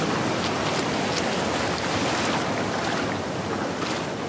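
Sea waves washing and surging, with wind: a steady rushing noise.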